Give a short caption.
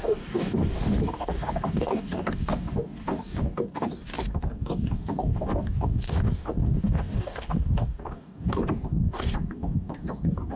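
Water lapping and slapping against the hull of a small boat, with wind buffeting the microphone and scattered knocks and clicks from movement in the boat.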